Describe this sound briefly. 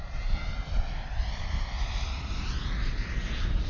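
Large scale model Gazelle helicopter in flight, its Jakadofsky Pro 6000 model turbine whining over a heavy low rumble of rotor and wind.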